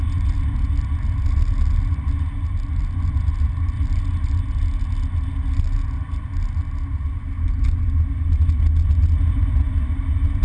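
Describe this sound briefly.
Engine and tyre rumble of a Mini hatchback heard from inside the cabin while driving on a wet road, low and steady with small rises and falls in loudness.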